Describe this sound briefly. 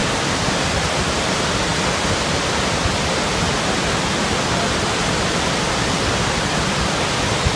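Waterfall pouring down a rock face and rushing through a boulder-strewn creek: a steady, even roar of white water.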